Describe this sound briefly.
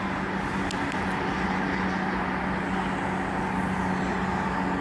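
Steady low hum of a distant engine, with three short sharp clicks.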